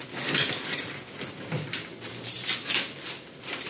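Rebreather hoses and fittings being handled as they are undone and capped: irregular light clicks and taps, with soft rustling between them.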